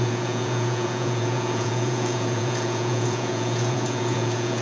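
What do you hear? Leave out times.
Air conditioner condensing unit running steadily: a low compressor hum over condenser fan noise, as it pumps its R22 refrigerant down while the liquid line service valve is being closed.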